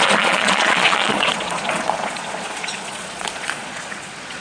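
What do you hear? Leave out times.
Thick pork-and-kimchi stew boiling hard in a pot, its bubbles popping and crackling.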